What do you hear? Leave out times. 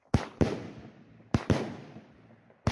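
A 16-shot, 20 mm firework cake firing in sequence.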